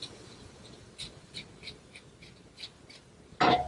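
Small scissors snipping the front hairs of a lace front wig to make baby hairs: about ten faint, quick snips spread through, with a brief louder noise near the end.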